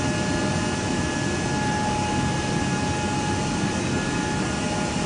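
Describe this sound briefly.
Steady hum and whine of a running aircraft power unit, with several high steady tones that drop in and out.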